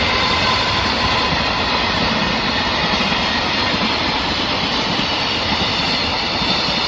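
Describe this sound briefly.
A train passing close by on the tracks at speed.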